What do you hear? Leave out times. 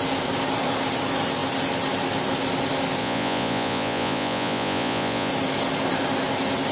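Niigata HN-80C CNC horizontal machining center running without cutting: a steady machine hum with several held tones under an even hiss.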